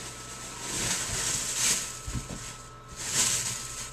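Rustling and handling noises as items are moved about on a table, in two swells with a couple of soft knocks between them.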